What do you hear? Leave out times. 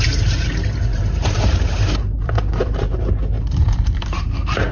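Kitchen food preparation: a knife cutting a red pepper on a plastic chopping board, with a couple of sharp knocks.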